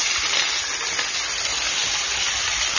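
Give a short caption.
Small fish frying in oil in a pan.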